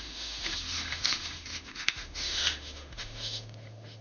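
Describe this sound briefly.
Crinkling and rustling of disposable plastic gloves and a thin plastic dough scraper as a shaped bread roll is lifted onto the scraper.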